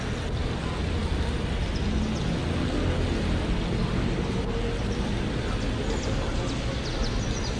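Steady low outdoor rumble with no distinct event: open-air background noise.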